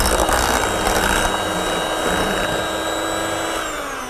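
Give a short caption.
Electric hand mixer running steadily with its beaters in a cream in a steel pot.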